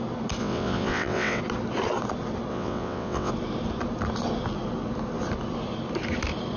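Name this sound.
plastic packaging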